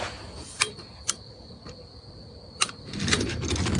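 Light metallic clicks and knocks as camping gear, a telescoping metal stand, is handled and set up. Near the end comes a longer, duller scraping knock as a large folding panel or table is moved.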